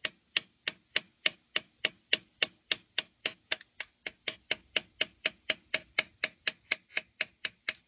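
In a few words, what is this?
hammer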